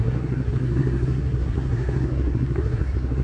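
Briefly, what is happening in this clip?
Motorcycle engine running steadily while riding, with an even pulsing beat.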